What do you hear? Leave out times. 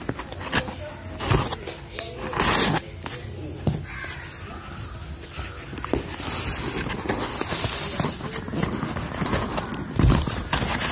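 Cardboard shipping box being handled and worked open by hand: scraping, rustling and tearing of cardboard and packing tape.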